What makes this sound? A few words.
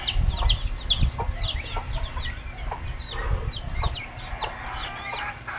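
chicken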